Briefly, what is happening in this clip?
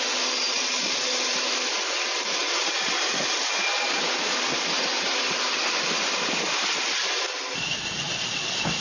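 Power miter saw making four separate crosscuts through a stack of hardwood boards, each a blade whine with loud cutting noise that stops between cuts.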